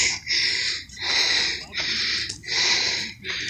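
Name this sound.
breathing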